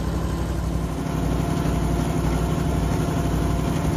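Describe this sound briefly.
Engine of a homemade band sawmill running steadily while the blade saws a hemlock cant.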